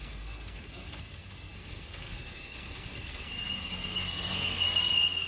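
Bus engine running with a steady low rumble, heard from inside the bus, over a thin high whine that rises slightly in pitch about three and a half seconds in, with a few light rattles.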